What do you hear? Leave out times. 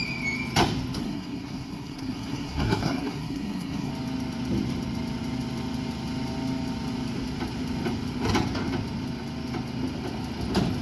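Side-loading garbage truck's diesel engine running steadily at a stop while its arm lifts and empties wheelie bins.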